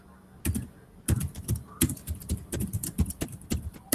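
Typing on a computer keyboard: a run of quick, irregular key clicks starting a little over half a second in and stopping just before the end.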